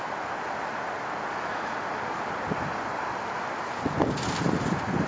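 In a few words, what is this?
wind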